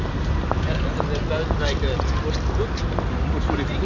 Buitenhof, Den Haag, Nederland - Het Buitenhof, The Hague
General atmosphere, traffic, seagulls and pedestrians on Het Buitenhof in The Hague. Recorded March 4th 2014. Recorded with a Zoom H2 with additional Sound Professionals SP-TFB-2 binaural microphones.